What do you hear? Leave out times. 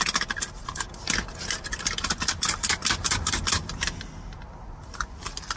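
Cardboard pencil box and carpenter's pencils being handled.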